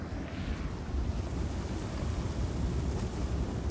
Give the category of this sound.
Soundscapes > Nature